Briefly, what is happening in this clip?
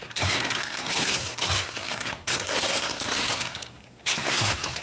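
Baking paper crinkling and rustling in irregular bursts as it is spread and smoothed by hand over a baking tray.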